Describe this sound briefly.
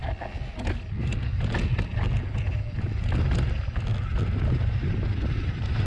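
Wind buffeting the microphone of a camera on a mountain bike riding down a rough natural trail, with the bike rattling and knocking in short, scattered clicks over the ground.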